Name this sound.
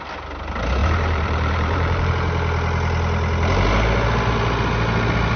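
tractor engine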